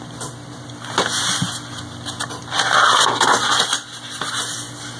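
Pages of a hardcover picture book being turned by hand: paper rustling and crinkling with a few light taps, loudest for about a second midway through.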